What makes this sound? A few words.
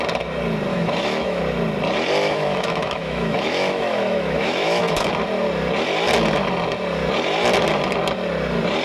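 car exhaust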